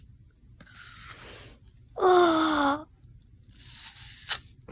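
Someone biting into a raw apple: crisp crunching and tearing of the apple flesh, with a sharp crack near the end. Midway comes a short, louder voice sound, an 'mmm' that falls slightly in pitch.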